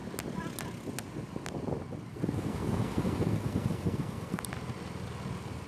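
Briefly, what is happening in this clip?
Motorbike engine running under way.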